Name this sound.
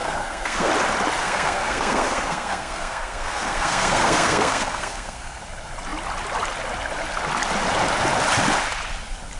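waves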